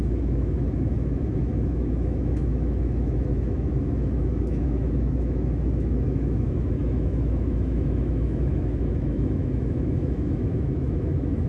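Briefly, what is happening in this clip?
Steady low rumble inside a jet airliner's cabin during descent: turbofan engine and airflow noise heard from a window seat beside the wing-mounted engine.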